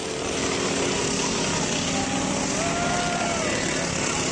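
Several racing riding lawn mowers' small engines running hard as the mowers race past, with one engine note rising and then falling about halfway through.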